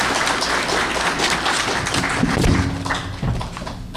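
Audience applauding, a dense patter of claps that thins out near the end, with one loud thump close to the microphone about two and a half seconds in.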